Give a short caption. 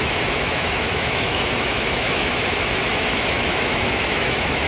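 Heavy rain pouring down on a street as a steady, even rush of noise.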